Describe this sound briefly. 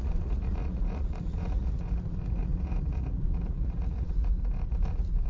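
Hunting truck driving, a steady low rumble of engine and road noise with scattered knocks and rattles.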